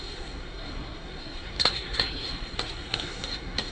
Changhua Station, Changhua City - At the station platform
At the station platform, The train passes by, Station Message Broadcast, Train arrives and leaves